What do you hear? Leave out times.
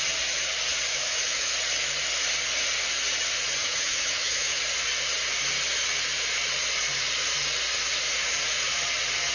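Steady loud hiss, strongest in the upper range, with a faint wavering whine beneath it.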